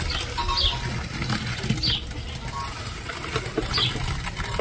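A small bird calling: short, high, falling notes repeated every one to two seconds, over a low rumble.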